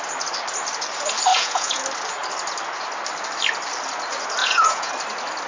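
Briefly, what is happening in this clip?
Wild birds calling in forest.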